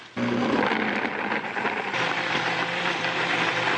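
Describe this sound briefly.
A few clicks as the countertop blender is set up.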